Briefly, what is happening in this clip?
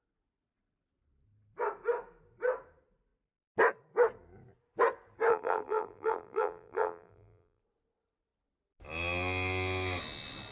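A dog barking in groups of short barks with pauses between.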